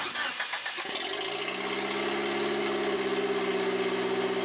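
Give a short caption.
Turbocharged Mitsubishi 4G63 four-cylinder of an Eclipse GST with a Forced Performance T28 turbo and no downpipe, the exhaust dumping straight out of the turbo.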